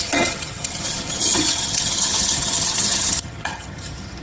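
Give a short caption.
Hot-oil tempering of curry leaves, dried red chilli and seeds sizzling as it is tipped from a kadai into a pot of cooked curry, with scraping clicks.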